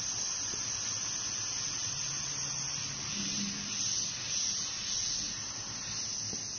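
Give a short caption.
Gravity-feed airbrush hissing steadily as compressed air sprays paint from its nozzle.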